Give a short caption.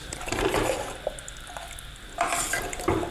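Metal ladle stirring thick mutton curry in an open pressure cooker, with a series of sharp knocks and scrapes of the ladle against the pot.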